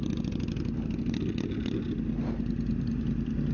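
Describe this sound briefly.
Yamaha R1 sport bike's inline-four engine idling steadily.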